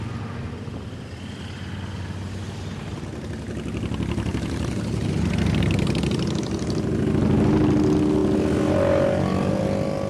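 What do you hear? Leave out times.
A convoy of motorcycles (sport bikes, adventure tourers and cruisers) riding past one after another.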